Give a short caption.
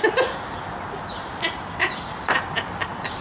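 A toddler's short vocal sounds at play: a few brief squeaks and grunts.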